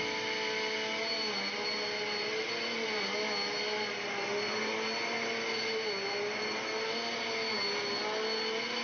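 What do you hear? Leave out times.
Upright vacuum cleaner running steadily on carpet, a loud motor whine that wavers slightly in pitch as it is pushed.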